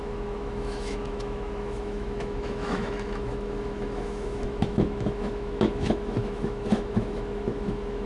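Trading cards being handled: a cluster of sharp taps and clicks starts about four and a half seconds in and runs for a couple of seconds, over a steady electrical hum.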